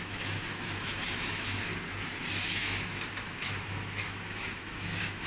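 Mustard seeds sizzling in hot oil in a kadai, with scattered small pops as the seeds begin to splutter, the sign that the oil is hot enough for tempering.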